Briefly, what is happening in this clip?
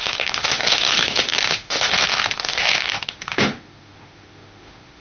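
Foil-lined plastic wrapper of a candy stamp crinkling and rustling as it is torn open and peeled back from the candy. It comes in two long spells and ends with a sharp click.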